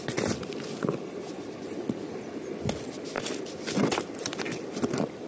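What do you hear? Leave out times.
A bare hand scraping and sweeping through loose river gravel and sand, with small stones clicking and knocking against each other at irregular intervals.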